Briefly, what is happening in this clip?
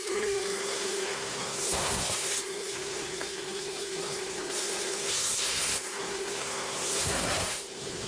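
Vacuum cleaner running steadily with a constant whine, while a steam-vacuum nozzle on a steam cleaner lets out about ten short, loud hisses of steam at uneven intervals.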